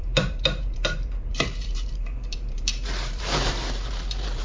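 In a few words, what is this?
tongs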